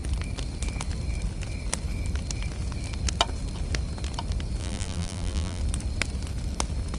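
Bonfire crackling: scattered sharp pops and snaps over a low steady rumble.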